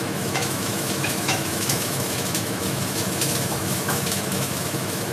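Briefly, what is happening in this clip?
Broccoli sizzling in hot oil in a frying pan as it is stir-fried with two wooden spatulas, with a few light knocks of the spatulas against the pan.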